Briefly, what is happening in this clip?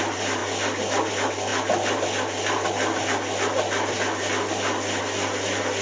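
Miele Professional PW6055 washing machine drum turning through one wash rotation: steady motor hum with water and wet laundry sloshing and tumbling.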